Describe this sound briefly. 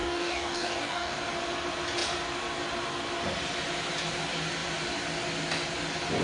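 Steady, loud din of car wash equipment running in the backroom: motors and pumps with several steady hums that come and go, and a few sharp clicks.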